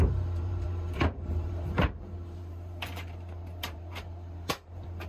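Several knocks and clunks from a wooden-edged compartment lid being lowered and closed over a boat's battery bay, the loudest about one and a half seconds in, followed by lighter ticks as it is handled. A steady low hum runs underneath.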